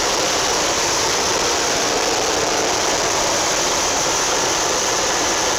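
Small three-seat helicopter in flight, heard from inside its cabin: a loud, steady roar of engine, rotor and rushing air, recorded on a mobile phone.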